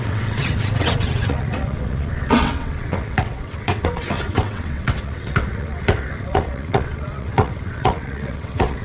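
A knife chopping through fish on a wooden block in an even rhythm of about two sharp strokes a second, starting a few seconds in, over a steady low rumble.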